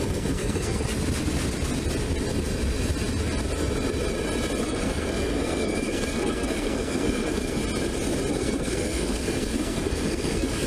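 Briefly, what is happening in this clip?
A freight train of covered hoppers and tank cars rolls past, with steel wheels running on the rails in a loud, steady rumble.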